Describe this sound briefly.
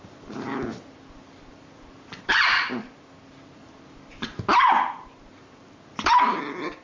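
Chihuahua barking in short, sharp, high yaps, about a dozen in all, during play.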